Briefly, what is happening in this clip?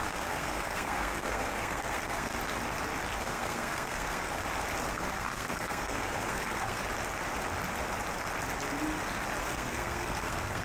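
Steady, even crackling patter of background noise, a rain-like ambience, quiet throughout.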